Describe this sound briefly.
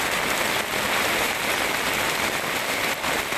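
Heavy typhoon rain pouring onto an asphalt road, a steady dense hiss with many close drop ticks, with runoff water rushing and bubbling up along the roadside gutter.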